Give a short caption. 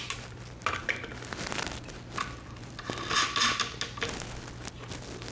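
Small metal parts clinking and rattling in several short bursts as hold-down nuts are handled and screwed onto the waterblock's mounting posts, with some clatter from a glass bowl of hardware.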